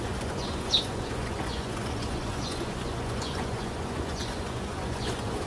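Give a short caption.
Steady low hiss and rumble of background ambience.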